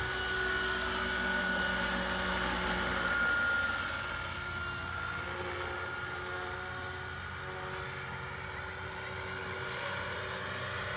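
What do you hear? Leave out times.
A 1/5 scale electric radio-controlled Saunders-Roe Skeeter helicopter in flight, its electric motor giving a steady high whine over the noise of the three-bladed rotor.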